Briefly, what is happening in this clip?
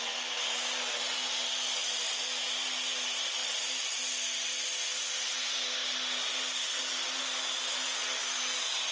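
Modified diesel 4x4 pickup at full throttle pulling a weighted sled.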